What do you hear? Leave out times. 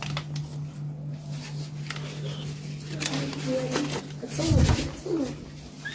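Newborn kittens mewing faintly as a hand handles them in their nest.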